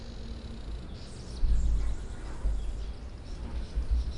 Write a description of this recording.
...morning sounds in front of my window… weaver birds in the mnemu trees, sounds from my brothers at the kitchen getting in to swing, school kids still passing by on the path along the fence ...